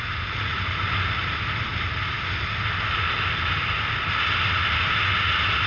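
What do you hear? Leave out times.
Steady wind noise rushing over a camera's microphone during a descent under a parachute canopy, swelling and easing slightly now and then.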